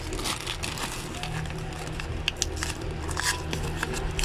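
Clear plastic bag and thin wrapping paper being crinkled and unfolded by hand: an irregular run of crackles and rustles.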